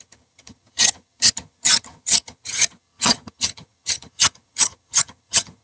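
Screwdriver driving the motherboard screws into the case's metal standoffs: a run of short, sharp clicks and scrapes at uneven spacing that stops shortly before the end.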